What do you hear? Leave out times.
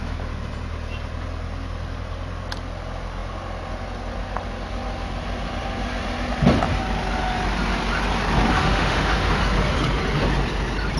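Diesel engines of sand-laden Mitsubishi Canter dump trucks running as they drive by on a gravel road, a steady low drone.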